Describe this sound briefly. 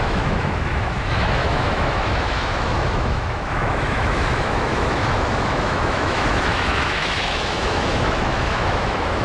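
Small waves washing up over a pebble beach close to the microphone.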